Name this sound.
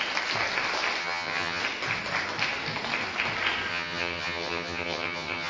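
applause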